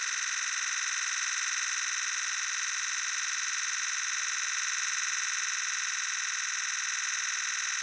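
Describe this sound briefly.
Nikon Z8 firing a continuous high-speed burst.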